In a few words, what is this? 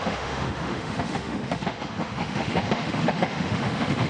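diesel locomotive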